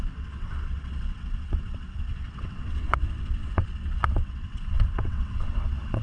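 ATV engine running low and steady while the quad sits stuck in mud, with about eight sharp clicks and knocks scattered through.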